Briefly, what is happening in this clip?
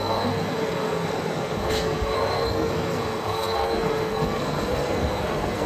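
Bosch canister vacuum cleaner running steadily, its hose end sucking at fluffy faux-fur slippers: a rush of air with a steady motor whine over it.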